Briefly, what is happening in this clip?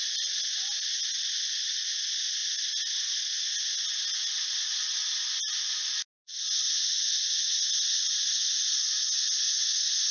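Cicada calling: a loud, steady, high-pitched buzz.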